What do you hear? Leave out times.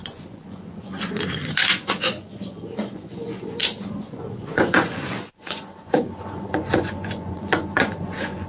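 Irregular light clicks and taps as a homemade PVC-pipe slingshot and its small wooden parts are handled on a table.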